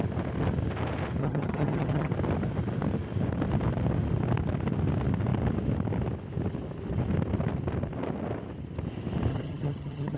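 Wind rushing and buffeting over the microphone of a motorcycle riding at speed, with the bike's running and road noise beneath.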